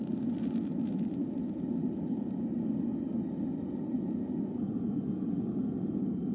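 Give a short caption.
Propane-fired keg furnace running steadily, its burner giving a constant low roar while it holds a crucible of molten copper.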